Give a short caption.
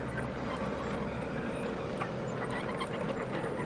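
G-scale model grain hopper cars rolling along outdoor track: a steady rumble of wheels on rail.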